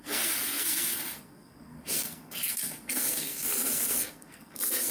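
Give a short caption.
A person slurping ramen noodles off chopsticks in a series of hissing slurps.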